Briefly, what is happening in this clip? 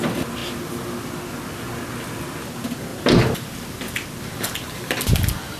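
An SUV's door being handled.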